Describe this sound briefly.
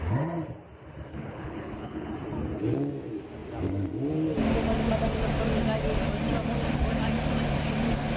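Porsche Carrera GT's 5.7-litre V10 idling steadily.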